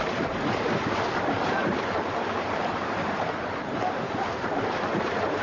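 Swimming-pool water splashing and sloshing around a swimmer in the churned-up water at the pool edge, a steady rushing noise.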